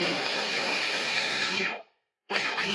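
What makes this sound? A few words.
angle grinder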